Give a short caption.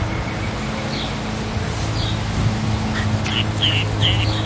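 A bird calling.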